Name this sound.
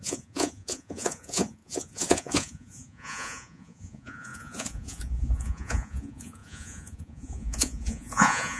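screwdriver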